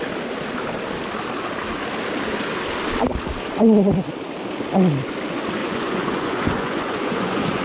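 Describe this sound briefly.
Stream water rushing steadily over rocks.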